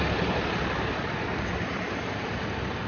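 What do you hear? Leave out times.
Road traffic heard while moving on a city street: steady engine and tyre noise from trucks and cars.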